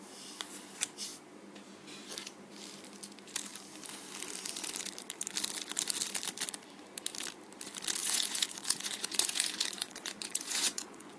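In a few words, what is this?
plastic bag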